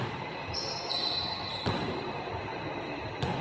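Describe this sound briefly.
Basketball thudding on an indoor court in a large echoing gym.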